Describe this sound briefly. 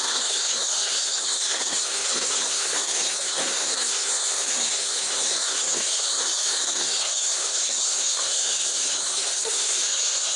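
A garden hose jet rushing steadily into a plastic kiddie pool, with a Great Pyrenees puppy's paws splashing in the water.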